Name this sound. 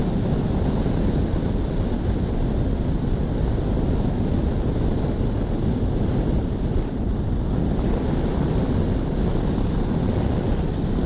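motorcycle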